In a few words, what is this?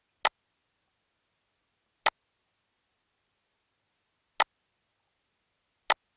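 mouse click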